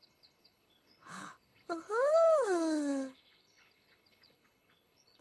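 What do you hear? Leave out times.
A Teletubby's high, childlike voice making wordless sounds.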